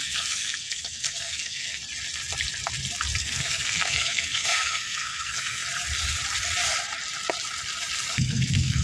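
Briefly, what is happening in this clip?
Pomfret steaks sizzling as they fry in hot oil in an aluminium karahi: a steady hiss, with occasional light clicks of a metal spatula against the pan.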